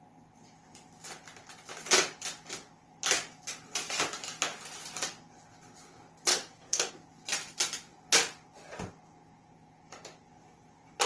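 Irregular sharp cracks and clicks as a freshly glued, laser-cut birch-plywood model boat fuselage is worked loose from its building board, with glue spots and tape letting go. There is a dense cluster of snaps around the middle, then single cracks spaced a second or so apart.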